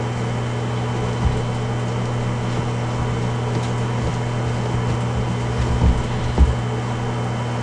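Steady low hum with a few soft knocks, and a short rustle near the end, as hands fit coax cables and connectors into a foam-lined hard case.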